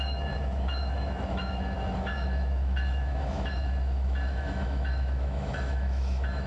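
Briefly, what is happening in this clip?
Union Pacific diesel locomotives approaching and passing at the head of a container train, with a steady low rumble.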